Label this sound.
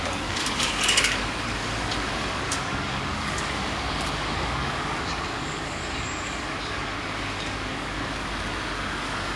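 car engine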